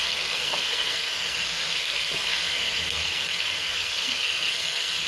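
Raw chicken pieces sizzling in hot masala in a metal pot: a steady frying hiss, with one sharp click a little past halfway.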